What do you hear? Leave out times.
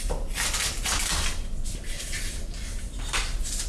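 Tableware being handled.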